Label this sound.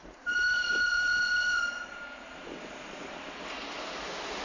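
train horn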